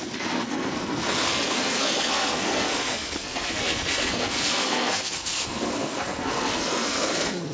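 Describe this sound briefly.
Loud, steady rushing and scraping of a snowboard run down packed snow: board edges sliding over the piste and wind on the microphone, dipping briefly a few times.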